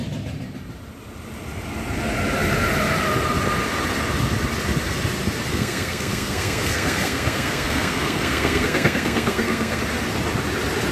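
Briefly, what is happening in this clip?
Long empty container freight train passing at speed, its wheels rolling and clattering over the rails with faint wheel squeal now and then.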